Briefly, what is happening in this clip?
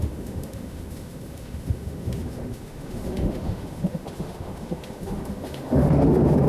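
Thunderstorm with rain and long rolling thunder.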